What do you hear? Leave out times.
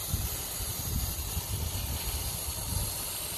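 Garden hose spray nozzle running at low pressure, a steady hiss of water showering onto wet potting soil in a plastic container pot.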